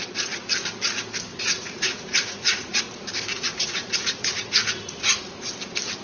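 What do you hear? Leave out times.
Steel spoon scraping and pressing mustard paste against the mesh of a small tea strainer, leaving the gritty husks behind.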